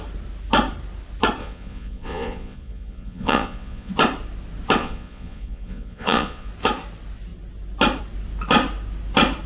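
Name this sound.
knife chopping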